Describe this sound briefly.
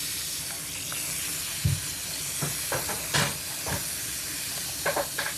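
Fizz bomb dissolving in a bowl of water, giving a steady fizzing hiss while hands swish and rub it in the water.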